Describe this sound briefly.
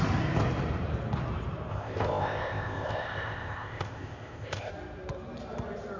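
Volleyball play in a reverberant gym.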